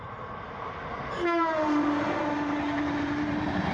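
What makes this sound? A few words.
train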